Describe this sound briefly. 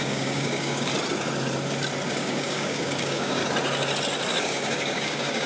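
Kubota DC-93 combine harvester running at full throttle while it cuts and threshes rice: a steady, dense mechanical drone with a constant low hum under the clatter of the cutting header and threshing drum.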